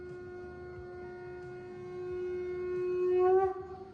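Conch shell (shankh) blown in one long steady note that grows louder in the last second and breaks off just before the end.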